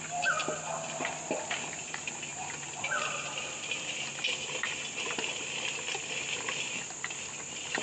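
Crickets chirring steadily in a high, even band, with scattered light clicks and clanks from a horse's harness and a disc harrow being pulled through loose soil.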